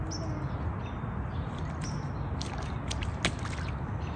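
Small rubber rain boots wading through a shallow puddle: scattered light sloshes and splashes, with one sharper splash about three and a half seconds in, over a steady low outdoor rumble.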